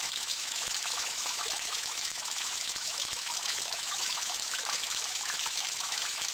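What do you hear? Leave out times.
Steady, heavy rain: a dense, even hiss of many drops falling, with no letup.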